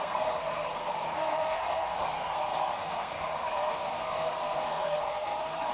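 Thin, hissy playback through a camcorder's small speaker: a steady hiss with a wavering mid-pitched rush of noise and no clear engine note or voice.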